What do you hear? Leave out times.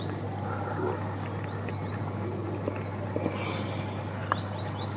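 Cat chewing wet food from a plastic tub: irregular small wet clicks and smacks of its jaws and tongue.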